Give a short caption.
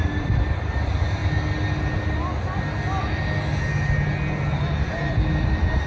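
Outdoor ambience of a steady engine-like drone.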